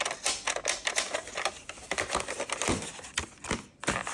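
Hard plastic clattering from a VHS cassette and its Disney plastic clamshell case being handled: a string of irregular sharp clicks and knocks as the tape goes into the case and the case is closed.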